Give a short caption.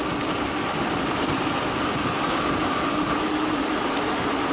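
Mountain bike descending fast on a concrete road: tyres rolling on the concrete and wind on the microphone give a loud steady noise with a low hum, and now and then small ticks and rattles.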